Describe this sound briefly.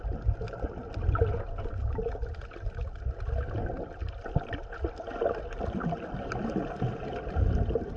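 Water gurgling and moving around a camera held underwater: a continuous muffled wash with small irregular knocks and crackles.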